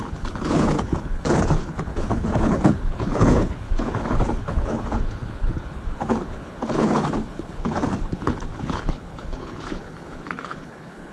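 Boots crunching on packed snow in slow, uneven footsteps over a low rumble; the steps thin out and the rumble drops away near the end.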